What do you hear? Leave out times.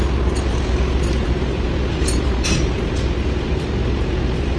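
Light metallic clicks and clinks of hand tools on engine metal, over a steady low hum.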